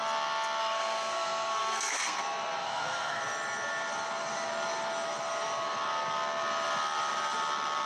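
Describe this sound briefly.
Indistinct voices over a steady, dense background noise.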